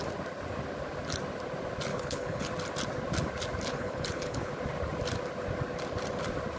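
A 6x6 Rubik's cube being turned by hand: a run of sharp plastic clicks at an uneven pace as the layers are twisted, thickest from about two to three and a half seconds in, over a steady background hum with a faint constant tone.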